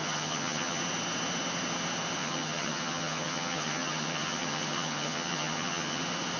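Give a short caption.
Outdoor air-conditioning condensing unit running steadily: a constant rush of air from the condenser fan over a low hum, with a faint high whine, while the system runs under gauges for a refrigerant charge check.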